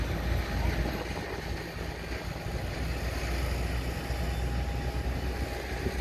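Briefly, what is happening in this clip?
Jet airliner engines running at idle with a steady whine and rush, over the low hum of an aircraft pushback tug.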